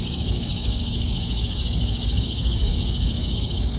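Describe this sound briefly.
Insects singing outdoors: a steady high-pitched buzz throughout.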